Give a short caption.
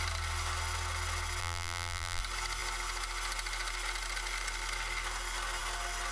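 Drill press cutting through quarter-inch aluminium plate with a step drill bit: a loud, steady cutting noise.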